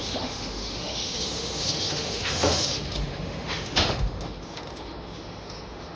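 Kitchen tap running into a stainless-steel sink, a steady splashing hiss that grows fainter in the second half, with a couple of light knocks about two and three and a half seconds in.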